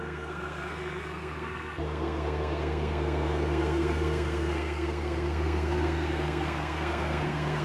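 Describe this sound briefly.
Engine of a small snow-clearing machine running steadily at working revs while it clears deep snow.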